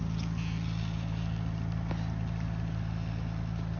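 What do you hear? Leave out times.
Footsteps on broken ice and frozen mud.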